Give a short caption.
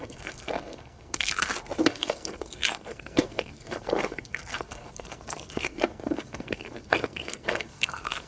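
Close-miked biting and chewing of crispy fried food from a skewer: a steady run of crackling crunches.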